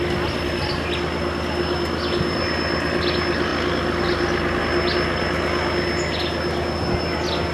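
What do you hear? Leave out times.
Tugboat diesel engine running steadily under load while towing sugar barges, an even low drone.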